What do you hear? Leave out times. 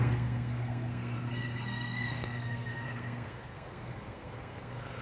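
Outdoor nature sound: scattered faint bird chirps over a low steady hum.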